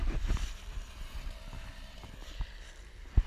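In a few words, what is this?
firewood logs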